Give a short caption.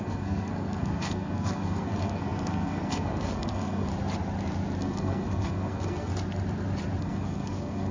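Blue floam slime crackling and crunching as fingers squeeze its foam beads.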